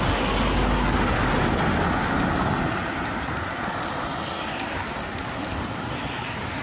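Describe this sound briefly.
Busy boulevard traffic with motor vehicles passing.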